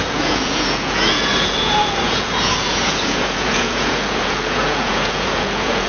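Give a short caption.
Steady, even background noise with no distinct event.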